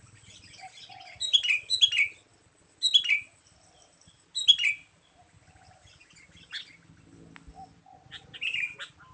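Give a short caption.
Sooty-headed bulbul calling in short bubbly chirps.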